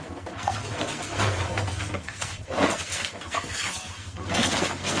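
Rustling and clattering of clothes and household junk being rummaged through and stuffed into a sack by hand, in irregular bursts, over a steady low hum.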